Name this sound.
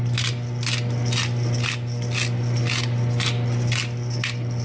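spice jar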